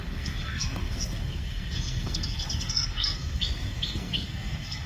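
Wild birds chirping, short high notes scattered through, with a run of four quick falling notes about three seconds in, over a steady low rumble.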